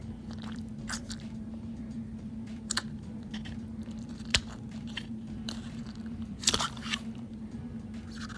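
A thin metal tool clicking and scraping against the base of a snow globe as its stopper is pushed back into the opening. There are scattered sharp clicks and short scrapes, the sharpest about halfway through and a quick cluster a little after, over a steady low hum.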